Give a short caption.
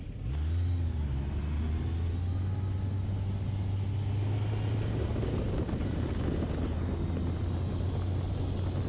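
Vehicle engine running under way, its pitch sinking and rising with the throttle.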